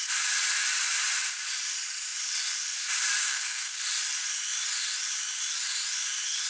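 Belt grinder's abrasive belt grinding a damascus steel knife blade: a faint, steady hiss with no low rumble, changing in tone a few times.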